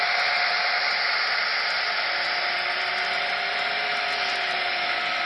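N scale model hopper train running on the track: a steady rushing noise of the cars rolling, with a few steady tones under it from the train's running gear and BLI Paragon EMD F3 locomotives.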